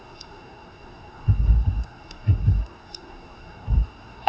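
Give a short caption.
Scattered faint computer mouse clicks.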